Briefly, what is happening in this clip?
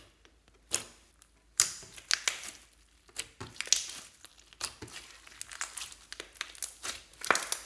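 Hands squishing, stretching and folding a fluffy slime mixed with small foam beads, giving irregular crackling, crinkly squelches.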